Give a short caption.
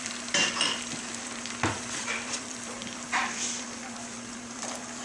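Beaten eggs with shredded cheese sizzling in a nonstick frying pan as they are stirred. The utensil scrapes and knocks against the pan several times over the steady sizzle.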